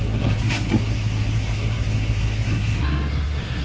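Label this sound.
truck engine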